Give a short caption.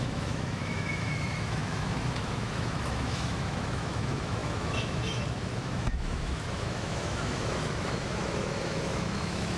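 Steady street traffic rumble of passing vehicles.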